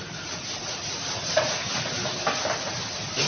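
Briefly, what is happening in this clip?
A whiteboard being wiped clean: faint rubbing across the board.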